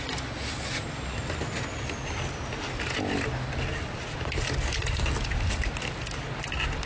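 Scattered light clicks and taps over a low steady rumble, thickest and loudest a little past the middle.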